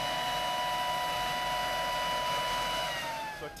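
Air seeder cart's fan running with a steady, loud, high whine over the low rumble of the tractor pulling it. The whine drops in pitch about three seconds in.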